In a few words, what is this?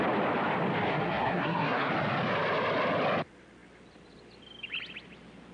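sound effect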